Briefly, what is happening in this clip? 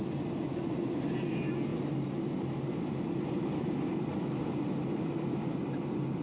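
Steady cabin noise of an airliner climbing after takeoff: a loud, even rumble of engines and airflow with a low hum underneath.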